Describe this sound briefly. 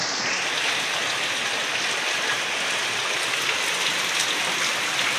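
Heavy rain pouring down steadily, an even dense hiss of rain falling on the ground and foliage.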